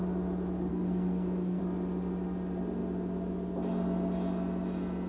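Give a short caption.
Percussion ensemble in a slow, sustained passage dominated by a large gong ringing with a strong steady low tone and a shimmer of higher tones.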